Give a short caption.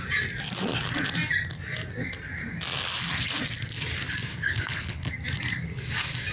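Clumps of leafy thạch thảo seedlings being pulled apart by hand: roots and stems tearing and leaves rustling.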